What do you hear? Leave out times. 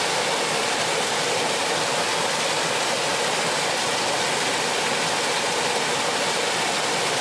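Small waterfall cascading over rocks into a pool: a steady, even rush of falling and splashing water.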